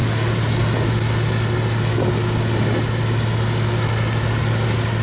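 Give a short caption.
Claas Mega 360 combine harvester running steadily while harvesting sunflowers with its Oros header: a steady low engine hum under the noise of the machinery.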